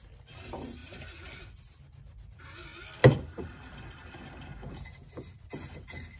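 Axial SCX24 1/24-scale RC crawler working over river rocks: faint scuffing of its tyres and chassis on stone, with one sharp knock about three seconds in and a softer one near the end.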